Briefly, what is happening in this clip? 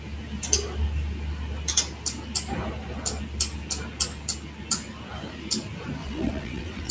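Computer mouse clicking: short, sharp, light clicks at irregular intervals.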